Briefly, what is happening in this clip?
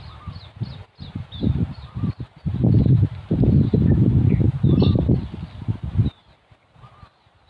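Gusts of wind rumbling on the microphone, with small birds chirping in the trees above.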